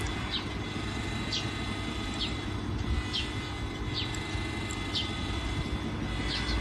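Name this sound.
bird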